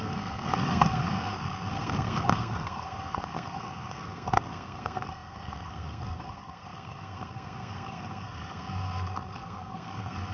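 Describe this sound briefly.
Wind buffeting the microphone and choppy sea water rushing and slapping against a sit-on-top fishing kayak's hull, with a few sharp irregular knocks and a steady faint hum underneath.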